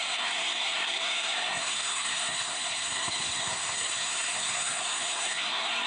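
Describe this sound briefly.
Sawmill saw running and cutting through a long meranti timber beam, a steady high-pitched noise.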